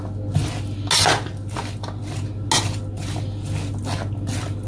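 Metal spoon clinking and scraping against a metal mixing bowl while stirring a chopped potato and chickpea chaat mix. It makes many light clicks, with two louder clinks, one about a second in and one near the middle.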